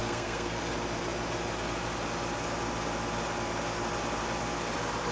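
Steady mechanical hum: several constant low tones over an even noise, with no change in level.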